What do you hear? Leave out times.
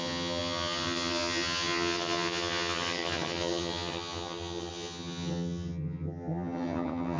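A turbocharged car engine on a dyno winds up in one long pull.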